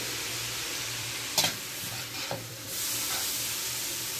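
Shredded cabbage, carrot and green beans sizzling in a hot wok as a slotted metal spatula tosses them, half-cooking the vegetables. The spatula clacks sharply against the pan three times: about one and a half seconds in, about two and a half seconds in, and near the end.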